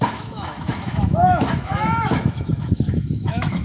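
Two short shouted calls, each rising and falling in pitch, about a second and a half and two seconds in, over a dense low rumble.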